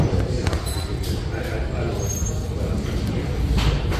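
Shopping cart rolling on a hard store floor: a steady low wheel rumble with a few light clicks and rattles.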